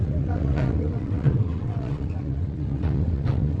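Indian Railways goods train of BOXNHL open wagons rolling past close by: a loud, steady rumble of wheels on rail with scattered clicks as the wagons go over the track.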